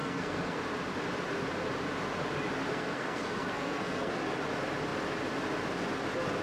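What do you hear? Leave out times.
Steady fan and air-conditioning noise: an even hiss over a low hum.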